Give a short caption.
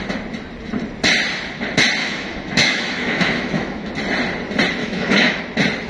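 Hammer blows on steel roof framing.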